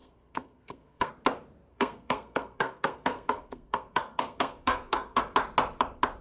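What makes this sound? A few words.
cleaver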